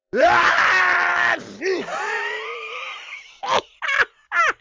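A person's loud, high-pitched screaming wail starting just under half a second in, running into a wavering cry and then a few short vocal outbursts.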